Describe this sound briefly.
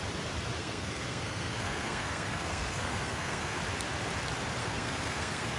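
Steady, even hiss of outdoor background noise, with a couple of faint clicks.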